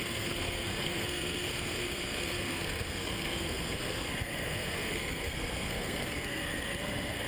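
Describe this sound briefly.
Electric pusher motor and propeller of an RC foam plane running in flight, heard from on board under heavy wind rush over the microphone.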